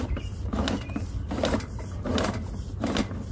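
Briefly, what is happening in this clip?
Sewer inspection camera cable being reeled back out of a mainline pipe.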